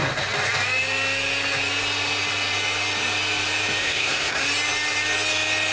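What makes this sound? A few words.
blender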